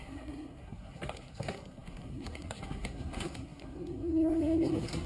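Mountain bike descending a dirt trail at speed: tyres rumbling over the dirt and the bike rattling and knocking over bumps, with the steady buzz of the freewheeling rear hub while coasting. It gets louder about four seconds in.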